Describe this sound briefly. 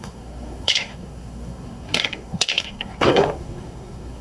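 Almonds being picked from a plastic jar and dropped onto a ceramic plate: a string of small, sharp clicks and clinks.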